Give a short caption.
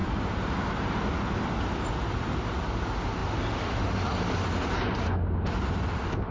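Steady rumble of idling vehicles and traffic on a highway.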